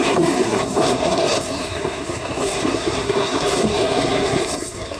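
Electric motor and geared drivetrain of a 1/10-scale RC crawler whirring steadily while it crawls over rock, with rasping scrapes and a few sharp clicks in the first two seconds.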